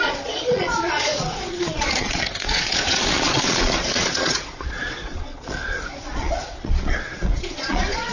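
Background chatter of several voices, adults and children, talking in a small room, with a stretch of rustling noise in the middle.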